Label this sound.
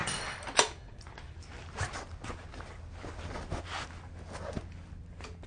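rifle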